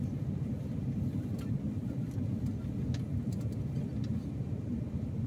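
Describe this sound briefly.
Steady low rumble inside the cabin of an Airbus A330-300 airliner on final approach.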